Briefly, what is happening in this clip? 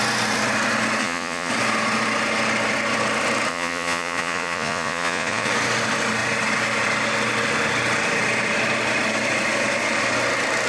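Square-pad electric floor machine grinding a travertine floor to take down lippage at a wall edge: its motor runs steadily with a constant hum and the rasp of the abrasive pad on stone.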